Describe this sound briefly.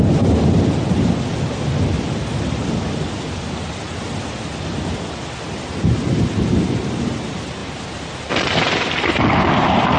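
Thunderstorm: steady rain hiss under rolling thunder.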